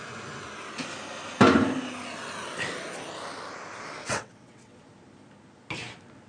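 Hand-held gas torch hissing steadily as it lights cardboard, with a loud knock about one and a half seconds in; the hiss stops with a knock about four seconds in as the torch is shut off, and there is one more knock near the end.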